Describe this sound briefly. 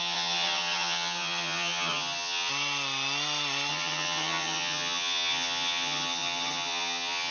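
Gasoline chainsaw cutting into the base of a birch trunk, the engine steady under load.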